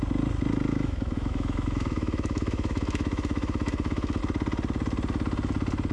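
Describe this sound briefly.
2019 Yamaha YZ250F dirt bike's 250 cc four-stroke single-cylinder engine running under way, its pitch rising and falling with the throttle.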